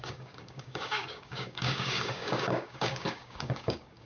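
A clear plastic binder pocket being handled: rustling and crinkling of the plastic, with several sharp clicks, as a paper bill is tucked in and the binder closed.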